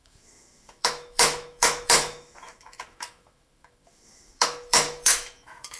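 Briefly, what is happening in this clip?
Hammer striking a steel punch to drive the upper headset cup out of a bicycle head tube: six quick bursts of metallic taps with pauses between, as the press-fit cup is worked loose.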